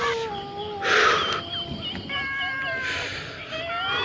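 Dogs howling at a distance: long, drawn-out, slightly wavering howls, one sliding down in pitch over the first second, then several overlapping held howls from about halfway. A short burst of noise comes about a second in.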